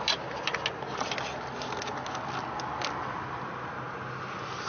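Hands working along a car's engine-bay wiring harness, scattered small clicks and crackles of plastic loom and clips in the first few seconds, then mostly a steady background hiss.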